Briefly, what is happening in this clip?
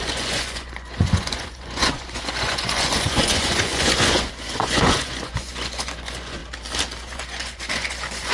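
Plastic packaging crinkling and rustling as plastic bags are handled and opened.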